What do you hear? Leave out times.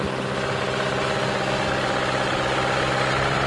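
GAZ-66 truck engine running steadily under load at a constant pitch as the truck pushes through deep snow.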